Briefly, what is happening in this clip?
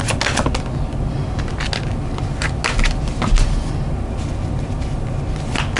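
A deck of tarot cards being shuffled by hand.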